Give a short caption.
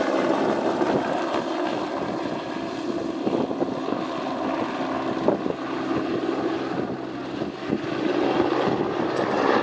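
AS350 Squirrel helicopter's rotor and turboshaft engine in flight, carrying a 500 kg barrel on a 7 m underslung sling.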